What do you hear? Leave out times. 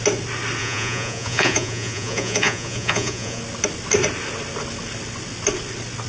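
A strap wrench being worked on a motorcycle oil filter to loosen it: a few scattered, irregular clicks and knocks.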